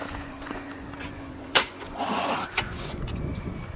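Someone moving about on a boat, with footsteps and handling noise: one sharp knock just before two seconds in, then about a second of rushing noise and a few light clicks, over a faint steady hum.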